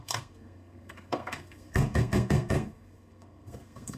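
Six quick, sharp knocks, about halfway through, from a stick blender's plastic head being tapped against the glass mixing bowl to shake off the guacamole. A few lighter clicks come before them.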